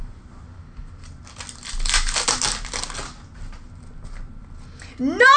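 Foil card-pack wrapper being torn open and crinkled for about a second and a half, followed by light handling clicks of cards. Near the end a loud, high-pitched voice rises and falls in pitch.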